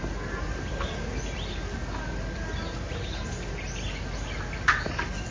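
Outdoor ambience with scattered faint bird chirps, and a single sharp knock about four and a half seconds in.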